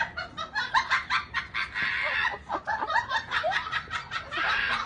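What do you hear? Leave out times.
Hard, high-pitched laughter in quick cackling bursts, mixed with shrill squeals and shrieks.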